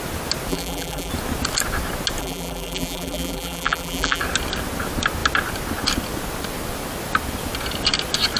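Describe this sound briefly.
Irregular clicks and light metallic clinks of tree-climbing gear, carabiners and rope hardware being handled and shifted. They come in scattered clusters with quieter gaps between.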